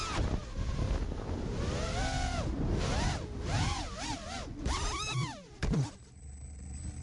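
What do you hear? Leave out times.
The FPV quadcopter's four brushless motors (DYS 2205 2300KV) with 5-inch nylon props whine, the pitch rising and falling quickly as the throttle is worked.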